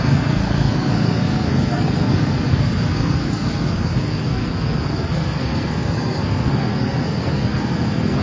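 Steady, unbroken high-pitched drone of jungle insects, over a low rumble.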